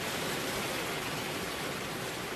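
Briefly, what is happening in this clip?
Steady rain falling.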